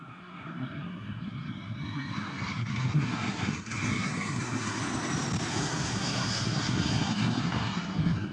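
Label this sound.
jet aircraft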